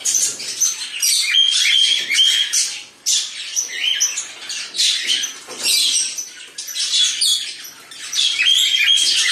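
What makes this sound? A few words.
cockatiel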